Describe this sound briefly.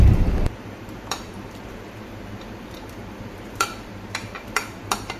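A wooden spoon clicking against a glass plate, a handful of separate sharp clicks, as fried dry fruits are scraped off it into a pot.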